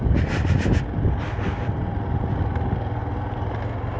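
Motorcycle engine running steadily at low speed, with a few sharp rattles and knocks in the first second as the bike rides over rough gravel.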